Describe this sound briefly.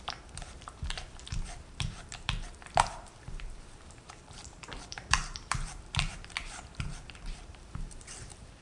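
Silicone spatula stirring strawberry purée into a thick cream in a glass bowl: wet squelching with irregular clicks and taps against the glass.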